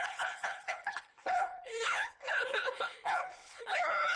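A dog barking and yelping excitedly in quick, high, sharp yaps, with a longer drawn-out high yelp near the end.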